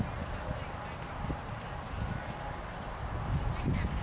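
Horse's hooves striking sand arena footing, a steady run of dull, muffled thuds.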